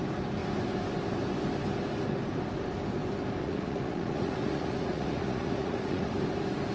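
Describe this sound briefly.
Large twin-column vertical turning lathe running under power: a steady mechanical hum with a constant tone and no change in speed.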